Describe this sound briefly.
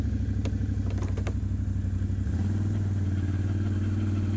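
ATV engine running under load, its pitch repeatedly rising and falling as the throttle is opened and eased off over rough ground.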